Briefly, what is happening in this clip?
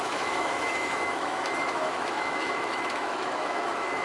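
Bus engine and road noise heard from inside, at the rear over the engine, running steadily.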